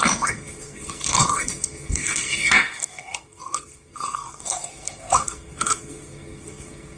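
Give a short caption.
Slime being squished and pressed, making irregular sticky clicks and crackles.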